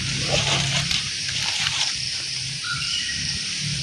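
Forest ambience: a steady high hiss with a faint low hum beneath it, light rustles of dry leaves, and a short chirp about three seconds in.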